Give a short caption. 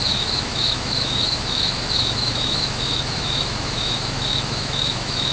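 Insects chirping.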